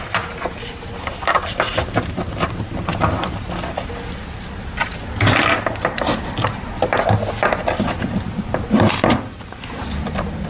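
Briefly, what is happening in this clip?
Small metal parts of an Edelmann Elite power steering filter clicking, tapping and rubbing as the filter, spring and housing halves are handled and fitted back together.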